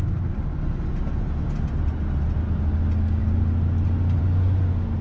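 Heavy truck's engine and road noise heard inside the cab while driving, a steady low hum. The engine note grows stronger from about two seconds in and falls away near the end.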